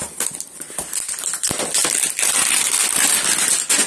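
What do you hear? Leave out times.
Packaging on a smartphone's retail box crinkling and tearing as the box is unsealed.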